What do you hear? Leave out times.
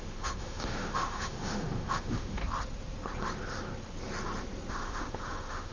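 Fineliner pen drawing on paper: faint, short strokes of the tip across the sheet, coming in quick runs with brief pauses between them.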